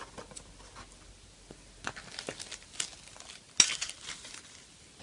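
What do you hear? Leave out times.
Clear plastic packaging crinkling, with light clicks as small stationery items are handled and set down. The sounds come in short scattered rustles.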